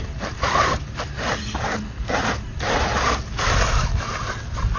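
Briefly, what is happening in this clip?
Rough crunching and scraping over dirt and gravel.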